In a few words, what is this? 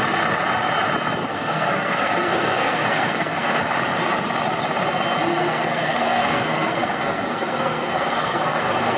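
helicopter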